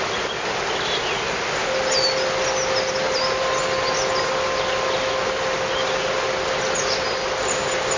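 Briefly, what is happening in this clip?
Steady rush of water over a small stepped waterfall, with long held pure tones of a crystal harp.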